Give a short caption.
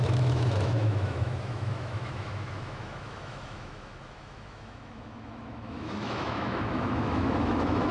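A Chevrolet pulling truck's diesel engine winds up and runs at high, steadily climbing revs as it drags the weight-transfer sled.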